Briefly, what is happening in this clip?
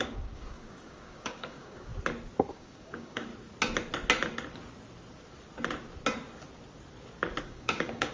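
Wooden spatulas knocking and scraping against a stainless steel pan while stir-fried vegetables are tossed: irregular clusters of sharp clacks, with quieter stretches between them.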